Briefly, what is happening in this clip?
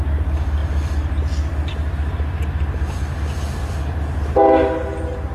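Union Pacific diesel freight locomotives rumbling as they approach and pass.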